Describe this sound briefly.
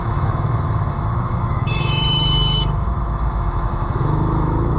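Motorcycle engine running in city traffic, its pitch rising and falling as the bike speeds up and slows.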